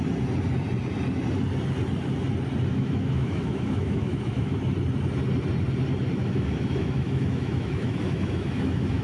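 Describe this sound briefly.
Steady, unbroken drone of an aircraft's engine and airflow, heard from inside the cabin and recorded on a phone.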